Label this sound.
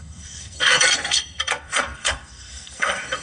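ratchet wrench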